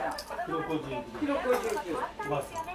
Japonia, Tōkyō-to, Taitō-ku, Asakusa, サニー - sunny cafe
inside a small cafe in Asakusa. most of the interior are clocks ticking constantly. owner talking to local customers. customers reading newspapers and talking. tv show and commercials above. (roland r-07)